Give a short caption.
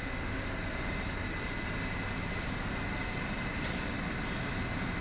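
Moscow Metro 81-775/776/777 train standing at a platform with its doors open.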